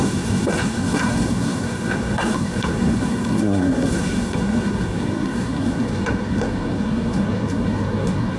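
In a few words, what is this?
air fryer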